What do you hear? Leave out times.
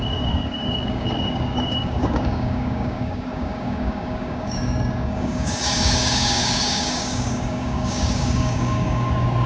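Sydney Trains Waratah double-deck electric train at a platform.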